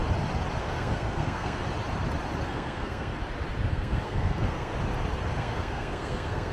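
Outdoor ambience dominated by wind rumbling and buffeting on the microphone, an uneven low rumble that comes and goes, over a steady background hiss.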